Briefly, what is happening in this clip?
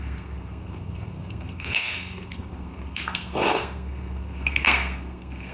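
Eating sounds.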